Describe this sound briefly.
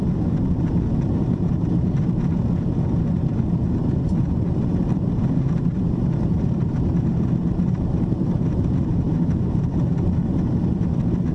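Steady low roar inside the cabin of a Boeing 777-300ER descending, made by its GE90-115B turbofan engines and the airflow over the fuselage.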